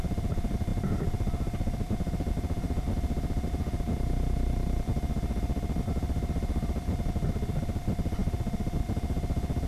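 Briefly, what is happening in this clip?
Supermarket aisle ambience: a steady low hum with faint constant tones.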